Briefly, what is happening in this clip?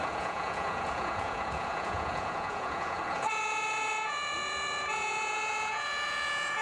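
Two-tone emergency siren from an RC model fire truck's sound module.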